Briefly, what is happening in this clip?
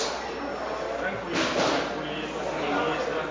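Voices calling out around a boxing ring in a large, echoing hall, broken by a few short sharp thuds of gloved punches.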